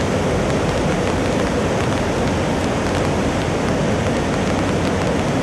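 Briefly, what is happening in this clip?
B-2 Spirit bomber's four General Electric F118 turbofan engines whining with a high steady pitch.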